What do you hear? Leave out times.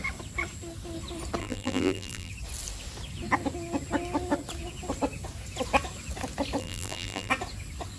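Backyard chickens clucking as they forage, with short high peeps from chicks.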